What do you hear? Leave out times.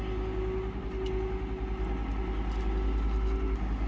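Skid steer loader engine running steadily under load while it handles a culvert heavier than its rated capacity.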